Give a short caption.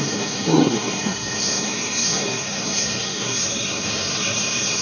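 Combine harvester at work threshing barley.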